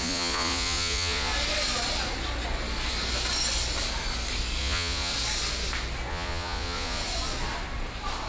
Yilan City, Taiwan - Traditional Market
Walking in the building's traditional markets, From the ground floor to the first floor, Binaural recordings, Zoom H4n+ Soundman OKM II
5 November 2013, 09:11